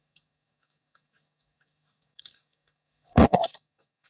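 Close-miked eating mouth sounds: faint wet lip smacks and mouth clicks, then a sudden loud burst of two or three low thuds about three and a half seconds in.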